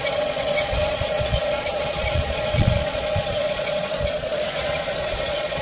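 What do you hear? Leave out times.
Huina radio-controlled toy bulldozer crawling through sand, its small electric drive motors and gearboxes giving a steady whine over a rattle of the tracks.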